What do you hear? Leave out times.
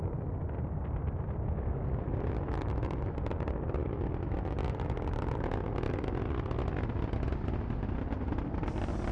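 Falcon 9 rocket roar arriving from a distance as a deep, continuous rumble.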